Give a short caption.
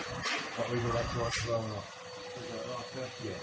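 Workshop vacuum cleaner running steadily with a constant whine, with occasional sharp knocks of tools on the stone worktop.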